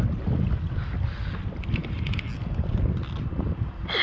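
Wind buffeting the microphone of an action camera on a kayak, an uneven low rumble. A few faint clicks come about two seconds in.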